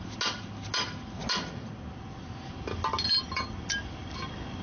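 Mallet striking a steel trailer-hitch bar to drive a ridged shackle bolt into its bracket, four ringing metal strikes about half a second apart. About three seconds in, a quick run of lighter metallic clinks follows as the tools are handled.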